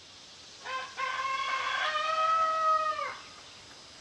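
A rooster crowing once, about a second in: a short opening note, then a long held call that falls away at its end.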